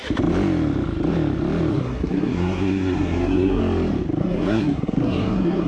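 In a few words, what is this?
dirt bike engine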